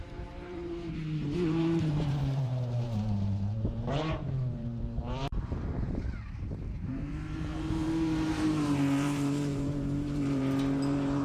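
Rally cars at full speed on a gravel stage: an engine note falls in pitch, then climbs sharply as the car accelerates hard. After a break, another rally car's engine is held at a steady high pitch.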